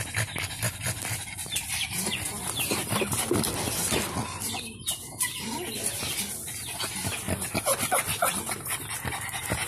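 Small dogs in a wire cage, a black pug puppy among them, panting and whining, with many light clicks and rattles from the cage wire.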